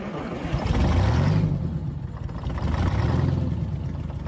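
Detroit Diesel 8V71 two-stroke V8 diesel running hard. Its revs climb about a second in, sag, climb again a little past the middle and ease back near the end, the unsteady speed of an engine in a runaway test with water sprayed into its blower.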